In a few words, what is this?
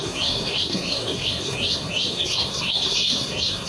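insects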